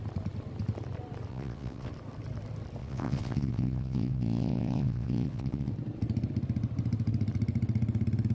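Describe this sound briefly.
Motorcycle engine running under way, heard close up from the bike itself, its note rising and falling with the throttle. Scattered clicks and rattles come through over it.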